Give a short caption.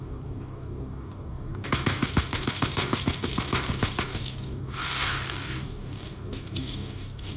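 Toasted sesame seeds going into a glass bowl of seasoned wakame.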